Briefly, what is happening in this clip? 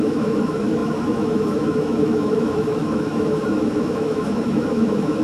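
Steady, even room hum with no distinct events, the kind of constant background noise a running fan or air-conditioning unit leaves in a small room.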